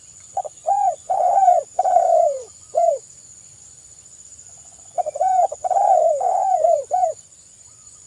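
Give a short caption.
Spotted dove (tekukur) cooing.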